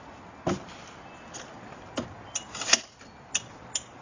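A manual wheelchair being handled beside a car: a series of about seven sharp clicks and knocks, metal on metal, with the loudest cluster about three seconds in.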